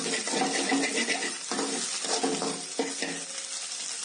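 Metal spatula scraping and stirring scrambled eggs in a hot oiled kadai over a steady sizzle of frying, the strokes grating with a ringing tone and an occasional knock on the pan. The stirring stops about three and a half seconds in while the sizzle goes on.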